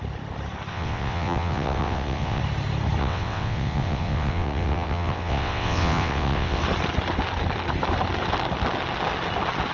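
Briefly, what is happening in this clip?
Motorbike engine running at road speed, its pitch shifting a few times as the throttle changes.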